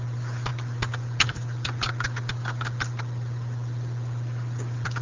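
Typing on a computer keyboard: irregular key clicks that pause for a second or so past the middle, then a quick flurry near the end, over a steady low hum.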